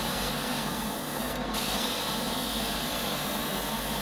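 Airbrush spraying paint onto thin plastic rods, a steady hiss that breaks off briefly about one and a half seconds in, over the steady hum of the spray booth's fan.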